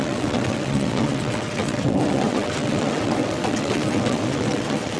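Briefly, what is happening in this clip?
Thunderstorm.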